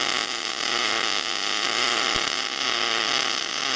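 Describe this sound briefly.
MIG welding arc running ER316L stainless wire, crackling steadily in short-circuit transfer as it lays a fillet bead.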